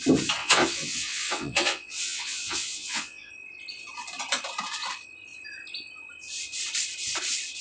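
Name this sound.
scrubbing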